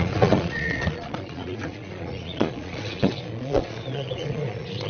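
Bird-market background: a steady low hum with distant voices, a few short bird chirps, and about six sharp clicks and knocks scattered through it.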